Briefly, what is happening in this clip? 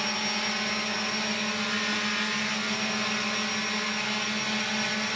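Small quadcopter drone's electric motors and propellers running steadily in flight: a constant hum with higher whining tones layered above it.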